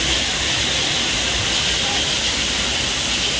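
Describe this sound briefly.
Forest aviary ambience.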